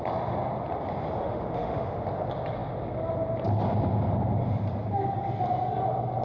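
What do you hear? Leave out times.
Ice hockey skates scraping and gliding on rink ice, with hockey sticks knocking.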